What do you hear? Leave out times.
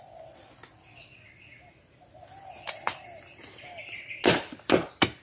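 Machete blade chopping a wooden stick.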